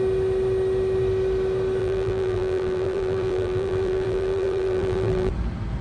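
Air-cooled CNC spindle run from a VFD, spinning at a steady speed with a steady whine and fainter overtones. The whine cuts off about five seconds in, leaving a low rumble.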